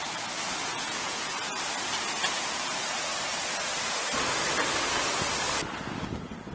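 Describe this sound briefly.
Water pouring over a river weir, a steady rush of white water.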